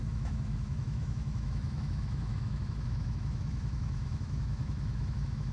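ATV engine running steadily, with no revving.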